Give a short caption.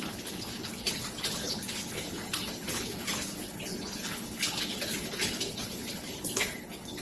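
Liquid poured from a carton into a large stainless steel stockpot: a steady pouring and splashing with small uneven glugs.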